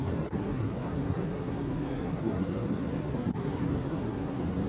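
Steady rushing of a swollen, muddy river in full flood.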